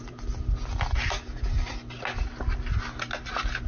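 Paper envelope being handled and opened by hand: paper rustling and sliding against paper, with irregular crisp crinkles and taps.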